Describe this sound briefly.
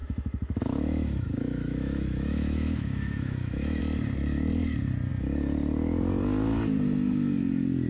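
Honda CRF250 Rally's single-cylinder four-stroke engine through an aftermarket FMF Powercore 4 exhaust, loud, pulling along a dirt trail with the revs rising and falling over and over as the throttle is opened and closed.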